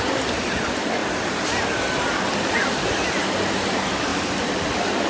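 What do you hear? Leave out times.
Crowded beach ambience: a steady wash of noise with faint distant voices and calls of many beachgoers mixed in.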